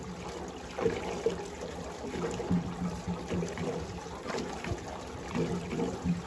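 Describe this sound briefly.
Water running and trickling steadily.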